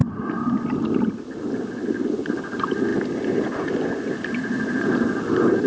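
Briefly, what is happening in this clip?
Low, muffled underwater rumble of moving water picked up by the camera, surging up and down.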